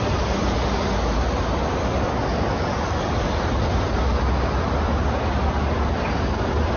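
Freight cars rolling past on the track: a steady low rumble of steel wheels on rail.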